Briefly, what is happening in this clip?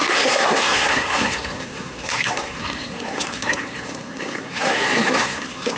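Water splashing and trickling in irregular bursts, with a faint steady low hum underneath.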